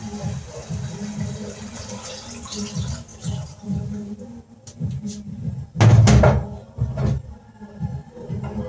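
Kitchen work sounds: a steady hiss for the first few seconds with soft low knocks, then a loud, brief clatter of cookware about six seconds in.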